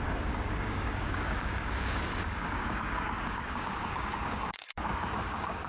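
Norfolk Southern diesel-electric locomotives running: a steady low rumble with rapid clicking as the consist moves past, and a brief dropout in the sound about four and a half seconds in.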